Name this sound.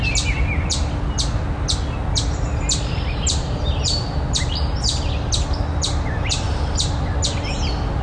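chirping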